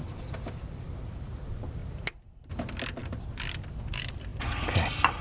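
Hand ratchet wrench clicking as it turns an E10 Torx socket on an extension, working a bolt on the oil filter housing. The sound cuts out briefly about two seconds in, then the clicking comes denser and louder in the last second and a half.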